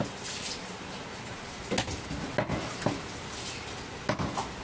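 Butcher's cleaver chopping goat meat and bone: about six sharp, separate strikes at uneven intervals.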